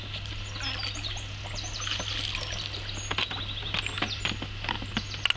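Small birds chirping and calling over a steady low hum, with a few sharp knocks, the loudest just before the end.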